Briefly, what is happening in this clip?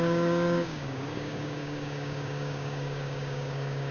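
Motorcycle engine pulling away and accelerating up through the gears.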